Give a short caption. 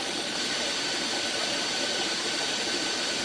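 Outdoor forest ambience of a stream running steadily.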